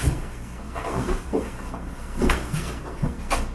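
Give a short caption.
Two cats play-fighting in a cardboard scratcher box: irregular bumps, scrapes and scratching of bodies and claws against the cardboard.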